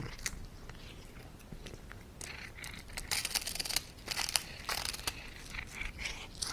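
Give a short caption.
Norwegian Forest cat biting and chewing a capelin held out by hand, heard up close: irregular crunchy bites and chewing clicks, with busier stretches of crunching.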